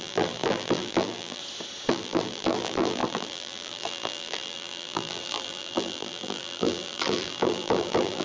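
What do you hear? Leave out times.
Claw hammer tapping metal corner protectors onto hardcover folder covers on a table.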